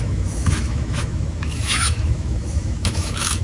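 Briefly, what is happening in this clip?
A metal palette knife scraping and smearing thick white paste over a rock-wall form in a series of short, faint strokes, about a dozen in all.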